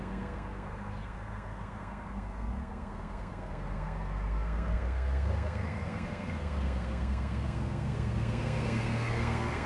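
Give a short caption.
Road traffic at an intersection: cars and trucks accelerating and passing.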